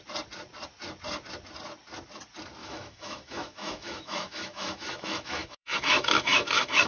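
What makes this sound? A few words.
hand saw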